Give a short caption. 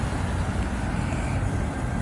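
Steady city street traffic noise: a continuous low rumble of road vehicles and engines.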